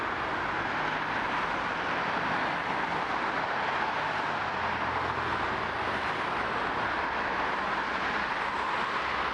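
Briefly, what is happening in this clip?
Steady city traffic noise.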